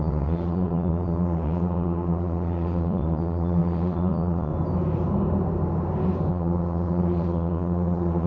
near Allrath, Germany - Windgenrator, sound on metal door into the tower
Wind generators are a green face of energy production in this area otherwise dominated by huge opencast brown coal mines and associated power stations. All are owned by the company RWE AG, one of the big five European energy companies. Each wind generator has different sound.